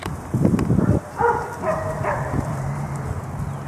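Six-week-old Airedale terrier puppies playing in dry leaves: a burst of scuffling about half a second in, then two short yaps, about one and a half and two seconds in.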